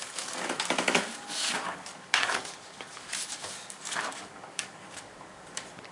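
A sheet of paper rustling as it is grabbed and laid on a desk, then a pen scratching on it as a number is written down, with a few light taps near the end.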